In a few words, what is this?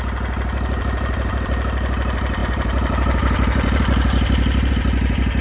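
stump grinder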